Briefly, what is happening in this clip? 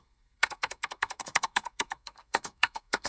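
Typing on a computer keyboard.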